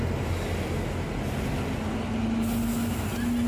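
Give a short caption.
Busy street traffic, with a double-decker bus engine running close by.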